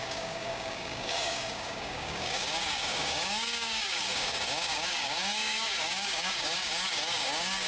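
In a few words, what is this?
chainsaw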